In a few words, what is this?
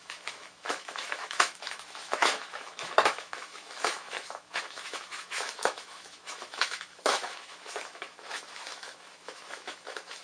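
packing paper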